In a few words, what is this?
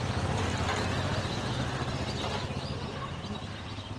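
duck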